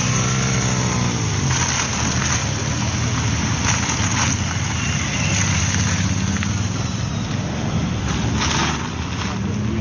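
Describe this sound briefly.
Race convoy vehicles passing close by: cars and motorcycles running, their engine notes rising and falling as they go past, over steady road noise.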